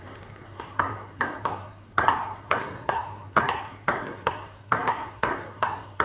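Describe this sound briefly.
Table tennis ball knocked back and forth in a rally.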